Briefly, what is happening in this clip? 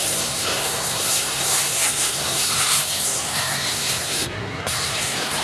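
Hand-held nozzle of a Scarpavapor steam cleaner jetting steam onto a shoe, giving a steady hiss.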